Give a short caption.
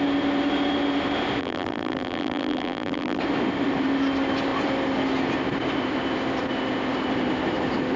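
Running noise inside a JR East E231-series electric commuter train's motor car: a steady traction-motor whine over the continuous rumble of wheels on rail.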